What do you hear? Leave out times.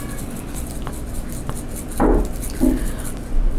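Spice shaker of crushed red pepper flakes being shaken, a run of faint rattles and light taps.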